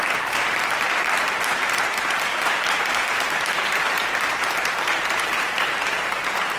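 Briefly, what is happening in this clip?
Audience applauding steadily after a performance.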